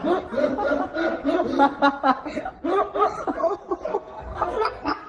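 A person laughing in repeated bouts of chuckling and snickering.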